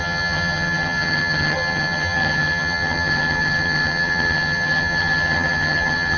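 Insects chirring in several steady high-pitched tones, over a low, even rumble from a distant freight train.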